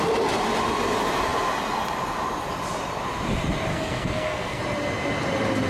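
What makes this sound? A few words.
train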